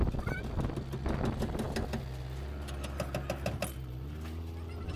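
An engine idling steadily nearby, its pitch rising briefly near the end, with a quick run of sharp metallic clicks and taps a little past the middle as parts are handled.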